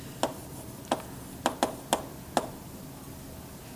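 Chalk tapping and striking against a chalkboard while an arrow and its label are drawn: six short, sharp taps spread unevenly over the first two and a half seconds.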